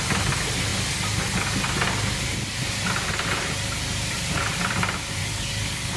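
Heritage train passing slowly: a steady low drone with a hiss over it, and intermittent clicks and rattles.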